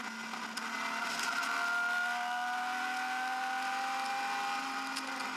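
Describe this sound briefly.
BMW E36 M3's straight-six engine under hard acceleration, heard from inside the rally car's cabin.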